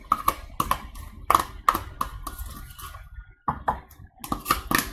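A metal spoon scraping thick Greek yogurt out of a plastic tub and knocking against the tub and a bowl: a run of irregular clicks and taps, with a short pause a little past the middle.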